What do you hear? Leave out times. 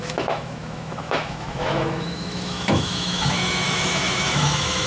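Metal clicks and knocks as a 1/8 inch twist drill is fitted and tightened in the drill chuck of a Tormach PCNC 1100 CNC mill.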